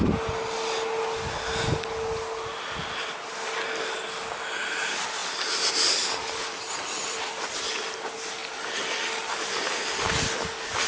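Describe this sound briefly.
Wind blowing over the microphone in uneven gusts, with scattered footsteps on grass and a faint steady hum underneath.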